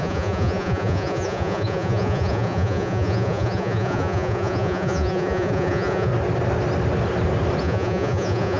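Outdoor background: a steady low rumble with a faint steady hum, and faint high chirps of small birds scattered throughout.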